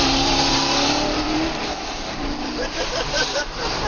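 2010 Chevrolet Corvette's 6.2-litre V8 heard from inside the cabin, pulling under acceleration with its pitch climbing steadily for about a second and a half, then easing off.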